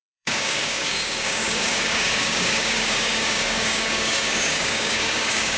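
Hydraulic waste-paper baling machine running, a steady mechanical noise with a low hum that starts abruptly about half a second in.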